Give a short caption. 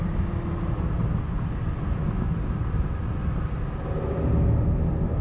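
John Deere 6125J tractor's diesel engine running steadily under load, together with the PTO-driven JF Double C-240 forage harvester chopping grass for silage, heard from inside the tractor cab.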